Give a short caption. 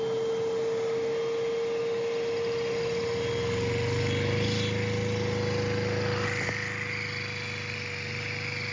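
A vacuum cleaner motor running, drawing air through a Lego inline two-cylinder vacuum engine that drives a tractor.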